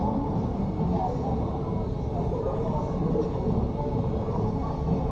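Dark-ride car running steadily along its track: a continuous low rumble with a faint steady hum.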